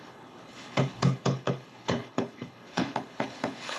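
A hand tapping a motorcycle's clutch-side engine cover home onto the engine case, seating it over its locating dowels and new gasket. About a dozen sharp knocks in three quick runs, starting about a second in.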